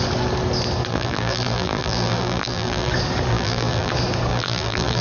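Wood campfire crackling with sharp, irregular pops, the loudest about four and a half seconds in. A faint high pulse repeats about twice a second underneath.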